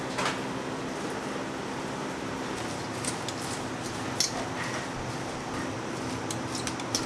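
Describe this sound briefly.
Metal ladle and tongs clinking against a large stainless steel mixing bowl while chili paste is tossed into cut garlic chives, over a steady kitchen hum.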